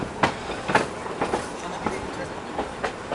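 A railway carriage running along the track, heard through an open window: steady running noise with irregular sharp clicks and knocks from the wheels on the rails.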